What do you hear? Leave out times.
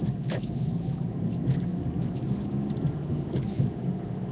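Car engine and tyre noise heard from inside the cabin while driving: a steady low hum, with faint scattered ticks.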